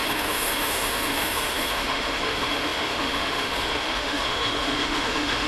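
Metal lathe running while a spring cutoff tool parts off 1-inch mild steel bar, a steady machine hum under a hissing cutting noise. The high hiss drops away about two seconds in.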